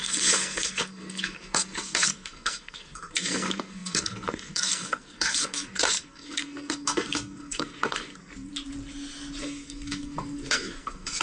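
Metal utensils and dishes clinking and scraping, many irregular short clanks in quick succession, over a faint steady low hum.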